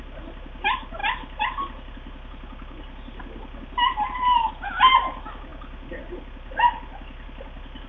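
A dog giving short, high yelps: four quick ones about a second in, a longer drawn-out whining call around four seconds, then single yelps near five and seven seconds.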